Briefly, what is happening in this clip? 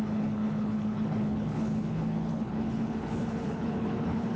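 Scania N113DRB double-decker bus's diesel engine running on the move.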